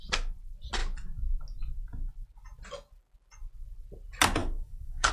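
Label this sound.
trading cards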